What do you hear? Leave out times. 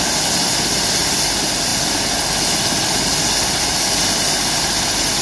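Rescue helicopter running on the ground with its turbine engines and rotor turning.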